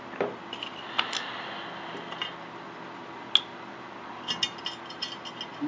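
Small metal parts of an airsoft gearbox (gears, bushings and shims) being taken out and set down: scattered light clicks and taps, with a quick run of them about four and a half seconds in.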